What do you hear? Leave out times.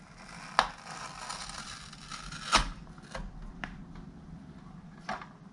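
The plastic and metal parts of a Dell Latitude CPi laptop are handled during disassembly, with scattered sharp clicks and taps and a few short stretches of rubbing and scraping.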